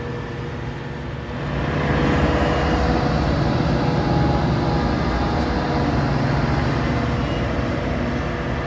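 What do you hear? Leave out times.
Farm machinery engine running at a steady speed, a constant droning hum.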